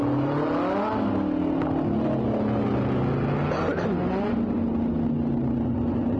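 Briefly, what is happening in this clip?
An open-wheel modified race car's engine running hard alone on a short oval track, loud throughout. The engine note climbs and falls again and again as the car accelerates down the straights and lifts for the turns.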